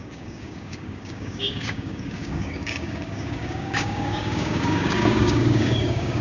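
A motor vehicle approaching along the road, its engine growing steadily louder with a faint rising whine, over a few scattered small clicks.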